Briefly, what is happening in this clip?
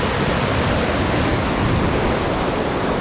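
Ocean surf washing steadily against the shore, with wind, as one continuous even noise.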